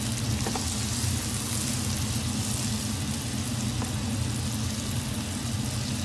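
Pink sauce of tomato sauce and cooking cream sizzling in a frying pan as a spatula stirs it, a steady fine crackle. A steady low hum runs underneath.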